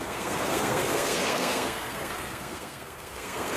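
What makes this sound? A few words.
sea waves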